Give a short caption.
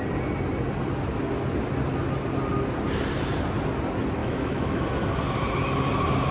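Kawasaki 7000-series metro train pulling out of an underground station.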